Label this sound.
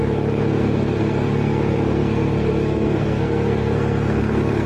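outboard motor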